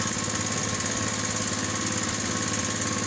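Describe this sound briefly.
Small engine on an outrigger fishing boat running at a steady speed, a constant drone with a fast, even firing rhythm.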